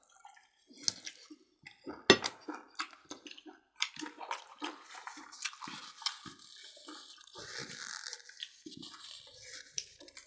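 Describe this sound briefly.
Close-miked eating.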